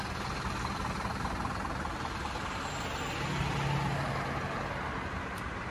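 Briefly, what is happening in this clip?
Street traffic: vehicle engines running, with several cars and heavier vehicles passing close by.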